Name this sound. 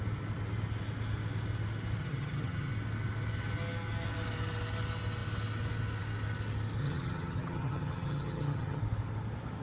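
RC plane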